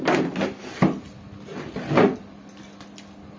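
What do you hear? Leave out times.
A hand mixing rice with curry on a steel plate, the bangles on the wrist clinking against the plate in a few short bursts, over a steady low hum.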